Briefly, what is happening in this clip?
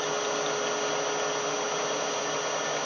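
South Bend lathe spindle and chuck spinning at top speed, driven by a three-phase motor on a Lenze SMVector vector drive: a steady mechanical whir with a thin, steady high-pitched whine, which is normal for this vector drive.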